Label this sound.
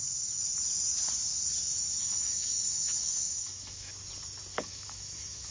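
insects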